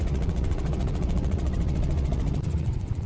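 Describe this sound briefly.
Helicopter engine and rotor noise heard from inside the cabin in flight, a loud steady drone.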